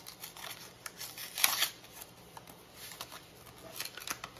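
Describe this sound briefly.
Paper greeting-card envelope being opened by hand.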